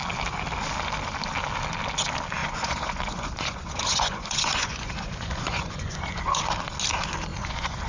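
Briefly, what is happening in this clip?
Gas camping stove burning steadily under a pot of simmering noodles, a steady hiss with a low rumble.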